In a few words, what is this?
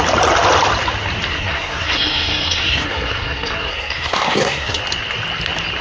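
wading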